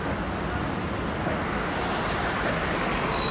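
City street traffic noise cuts in abruptly after a brief silence and runs steadily: cars passing on a busy road.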